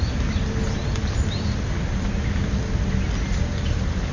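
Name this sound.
bird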